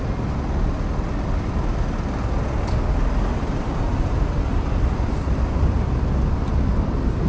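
Steady city street traffic noise: an even low rumble of cars and other vehicles passing on the road alongside.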